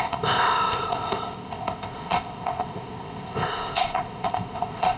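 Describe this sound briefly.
Irregular sharp clicks and taps from a circuit board and its metal shield being handled by hand.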